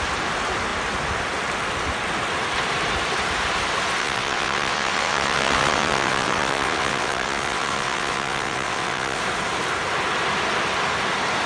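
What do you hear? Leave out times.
Sea surf breaking and washing up a sandy beach: a steady rush of water that swells and eases slowly, with foam running over the wet sand.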